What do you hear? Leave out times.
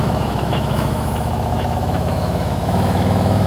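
Harley-Davidson Road Glide Limited's Milwaukee-Eight 114 V-twin running at low speed as the motorcycle rolls off, with its low, pulsing exhaust note heard from the rider's seat.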